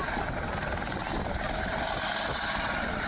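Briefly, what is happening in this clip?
Light helicopter hovering and flying low at close range.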